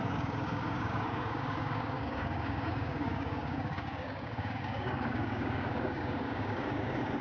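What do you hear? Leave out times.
Royal Enfield Bullet's single-cylinder engine running steadily as the motorcycle is ridden along.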